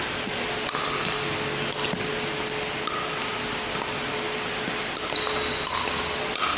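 Pickleball rally: paddles striking the hard plastic ball in a string of sharp pops at irregular spacing.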